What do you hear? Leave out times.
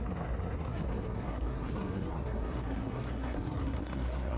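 Wind buffeting the microphone of a moving motorcycle, with the bike's engine running under it as a steady, heavy low rumble.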